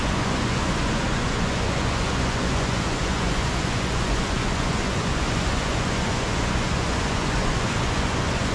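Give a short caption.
Large river waterfall rushing, a loud, steady wash of falling water that doesn't change.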